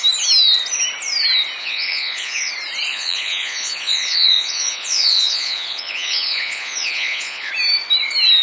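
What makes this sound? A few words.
bird chorus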